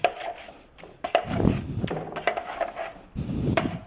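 Metal drywall taping knife scraping joint compound off the edges of a metal mud pan: a run of rasping scrapes broken by sharp metal-on-metal clacks.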